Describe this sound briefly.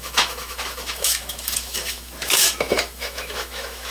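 Scattered handling sounds of measuring and marking wood with a tape measure and pencil: irregular clicks, taps and rubs.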